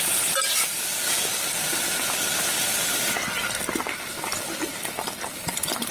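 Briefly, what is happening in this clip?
Onions, tomatoes and noodles frying in a pressure-cooker pot on a gas burner, sizzling, while a metal ladle stirs them and clinks and scrapes against the pot.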